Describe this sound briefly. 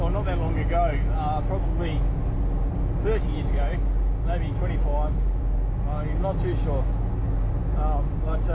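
Steady engine and tyre drone inside the cab of a V8 Land Cruiser running on a gravel road. Indistinct voices from recorded dialogue playing in the cab sound over it on and off.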